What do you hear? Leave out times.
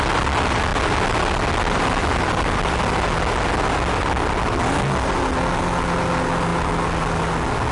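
Nissan 370Z's 3.7-litre V6 heard on board at racing speed, over loud wind and road noise. The engine pitch falls and rises repeatedly as the car brakes from the straight, changes gear and accelerates through the corners.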